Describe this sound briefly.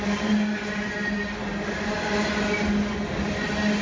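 Empty coal cars of a freight train rolling past: a steady rumble of wheels on the rails with a steady low hum.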